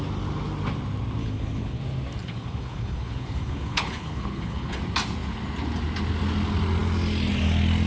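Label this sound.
truck engine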